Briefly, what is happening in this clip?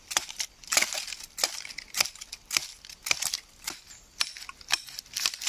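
Machete blade chopping into a dead log: a long run of sharp, irregular chops.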